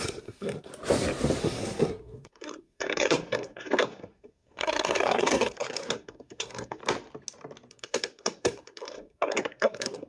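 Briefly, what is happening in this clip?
Toy packaging being handled and opened: a cardboard box and plastic inserts rustling and crackling.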